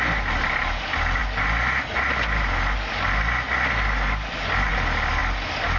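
Old Volvo Viking army truck's diesel engine running steadily, loud and low-pitched.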